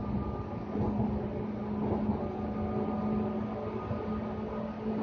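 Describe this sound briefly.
Running sound inside a JR 205 series electric train under way: steady wheel-and-rail noise with the external-fan traction motors and gears whining at a steady pitch.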